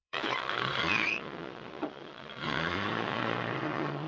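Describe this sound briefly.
A single sharp hit.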